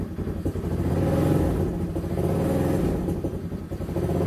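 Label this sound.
ATV engine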